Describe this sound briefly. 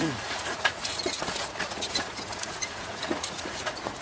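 Wooden ox cart rolling along a dirt track.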